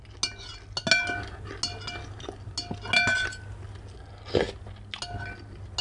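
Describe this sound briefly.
A metal spoon and chopsticks clinking against a glass bowl, each tap ringing at the same few pitches.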